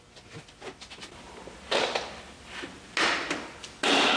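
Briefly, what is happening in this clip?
Work on a car door's window glass and seal: faint clicks and rustling.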